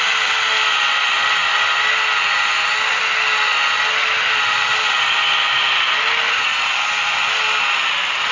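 Emjoi Elegant rechargeable electric epilator running with its rotating tweezer head against the skin of a forearm, plucking hairs: a steady motor whine whose pitch wavers slightly.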